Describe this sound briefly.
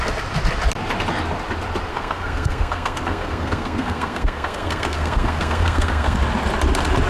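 Model railway train, the Hogwarts Castle locomotive hauling maroon coaches, running along the track with its wheels clattering on the rails. In the later part it swells and fades as the train passes, with a low rumble underneath.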